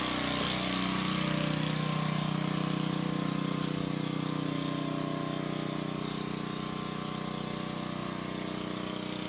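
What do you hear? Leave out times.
A small engine running steadily with a low hum, fading gradually as it gets farther away.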